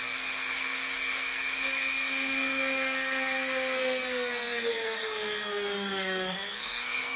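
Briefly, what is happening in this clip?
Handheld rotary tool running with a 1/16-inch drill bit, drilling a pilot hole through a servo mounting hole into wood, a steady high whine.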